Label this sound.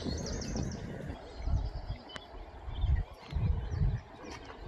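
birds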